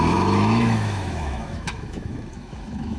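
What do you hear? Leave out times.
A 4x4 SUV's engine revving as it drives over a small off-road obstacle.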